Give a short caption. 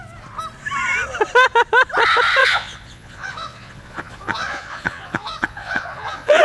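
Canada geese honking.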